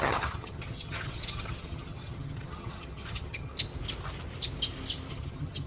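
Leaves and branches rustling in a tree as monkeys move through it: two sharp swishes about half a second in, then a scatter of short clicks and snaps.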